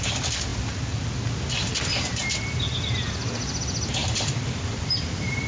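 Wild turkeys' wings flapping in three short bursts close by, with small birds chirping.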